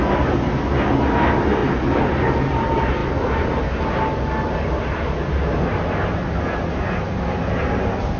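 Airbus A320neo (A320-251N) jet passing overhead, its CFM LEAP-1A turbofans making a steady loud rumble with a faint tone that slides slowly down in pitch as the aircraft moves away. The noise eases slightly near the end.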